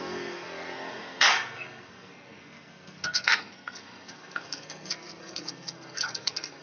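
Metal clinking against a steel basin, one sharp clink about a second in and a few more a couple of seconds later, then a paintbrush scrubbing a wet centrifugal clutch carrier plate with light scratchy taps.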